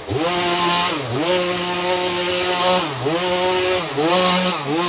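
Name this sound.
power tool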